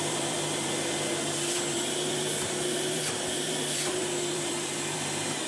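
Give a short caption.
Hoover Jet 1000 Twin Speed compact vacuum cleaner running: the motor's steady whine over the rush of air.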